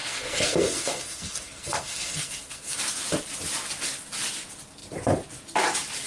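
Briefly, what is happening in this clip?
Plastic wrapping crinkling and rustling in irregular bursts, with a few sharp knocks, as a soundbar is lifted out of its cardboard box and handled.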